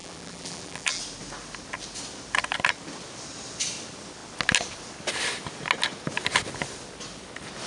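Scattered short, sharp clicks and light taps in a quiet small room, some single and some in quick clusters; the loudest click comes about half a second in.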